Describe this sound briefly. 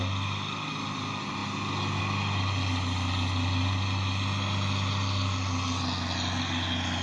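Belarus 510 tractor's four-cylinder diesel engine running steadily and hard under heavy load, hauling a heavily loaded sugarcane trolley.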